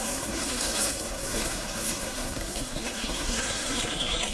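Home-built radio-controlled electric lawn mower running at a distance: its hoverboard hub motors and 24 V scooter motor spinning a brush-cutter blade give a steady low hum under the outdoor noise. A few short high chirps come in near the end.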